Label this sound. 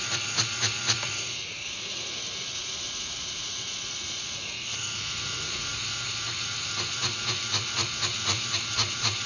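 tattoo machine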